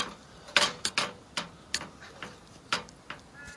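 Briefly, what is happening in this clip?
A paint stirrer clicking and knocking against the inside of a metal paint can as separated John Deere Yellow paint, oil on top and settled pigment below, is stirred back together.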